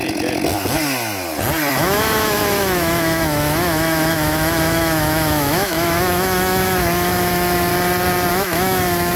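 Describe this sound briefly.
Stihl two-stroke chainsaw at full throttle cutting through a thick log, its engine pitch dipping and wavering under load.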